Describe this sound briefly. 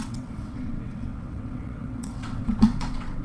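Irregular computer mouse clicks and keyboard taps, scattered and sparse.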